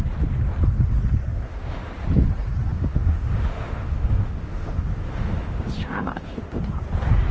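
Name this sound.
wind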